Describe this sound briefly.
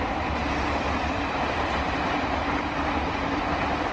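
A passenger train: first a locomotive approaching with a low, pulsing drone.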